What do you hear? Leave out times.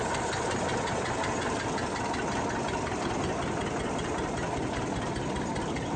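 Small narrow-gauge motor locomotive's engine running with a rapid, even beat, growing louder as it approaches and passes close by hauling wagons.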